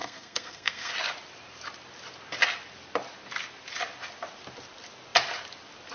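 A hand squishing and kneading sticky minced Spanish mackerel paste in a plastic bowl, working in the seasoning: faint, irregular soft squelches, with a sharper one near the end.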